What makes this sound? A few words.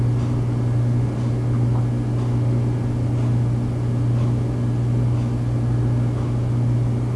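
hum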